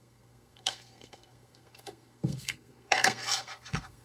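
Red plastic paint cups being handled and set down on a table: a light click, a knock, a short scraping rustle about three seconds in, and a thump at the end.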